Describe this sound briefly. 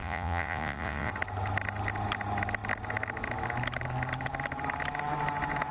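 Racing vehicle's engine running hard, heard from on board.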